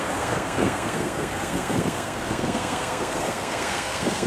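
Airbus A320-232's IAE V2500 turbofans at take-off thrust: a steady, rushing jet noise from an aircraft rolling away down the runway. Wind buffets the microphone in irregular low gusts.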